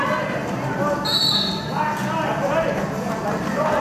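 Referee's whistle blown once, a shrill high tone of under a second starting about a second in, over shouting voices from skaters and spectators.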